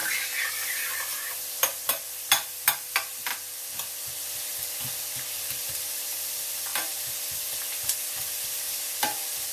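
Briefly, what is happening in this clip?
Chopped onions and garlic being scraped off a wooden chopping board with a knife into hot oil and butter in a stainless steel roasting pan, with a run of sharp knife taps and scrapes.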